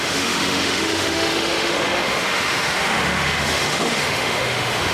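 Street traffic with a vehicle engine running close by, its level rising at the start. There is a single sharp click about four seconds in.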